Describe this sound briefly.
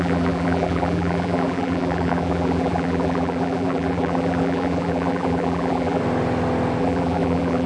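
Single-engine light aircraft's piston engine and propeller running steadily, loud inside the cabin in flight.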